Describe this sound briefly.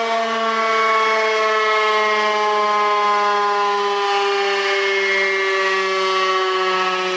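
Darley STH-10A three-phase electric outdoor warning siren winding down. Its loud wailing tone falls slowly and steadily in pitch the whole time.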